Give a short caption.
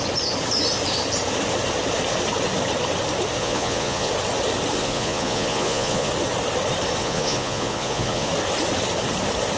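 A shallow river riffle: water running steadily over gravel and stones.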